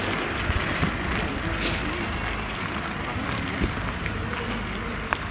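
Open-air showground ambience heard while walking: a steady low rumble with faint distant voices and a few light ticks.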